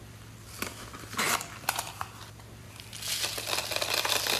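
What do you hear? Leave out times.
Small zippered silicone pouches being unzipped and handled, their contents tipped out into a glass bowl: a string of short zipping, rustling and crinkling sounds with pauses between.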